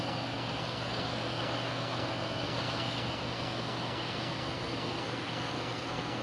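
Oil drilling rig machinery running: a loud, steady industrial din with a low, even drone under it, a high noise level for the crew working beside it. It starts abruptly just after the start and cuts off suddenly near the end.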